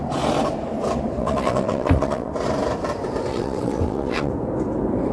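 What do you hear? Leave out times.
Wind rumbling on a handheld phone's microphone.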